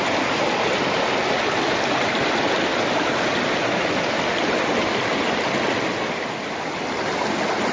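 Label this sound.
river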